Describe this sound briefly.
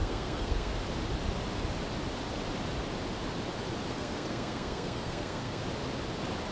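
Mountain river rushing steadily over rocks and shallow rapids, an even hiss of water.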